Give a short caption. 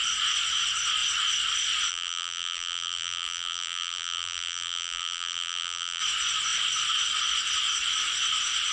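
Dense night chorus of many calling frogs, steady and continuous.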